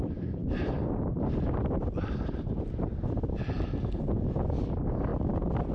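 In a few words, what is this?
wind noise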